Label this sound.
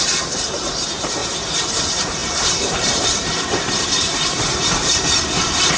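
steam locomotive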